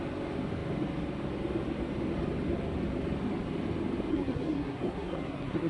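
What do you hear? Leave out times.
Steady low rumbling noise with a faint hum, unchanging throughout.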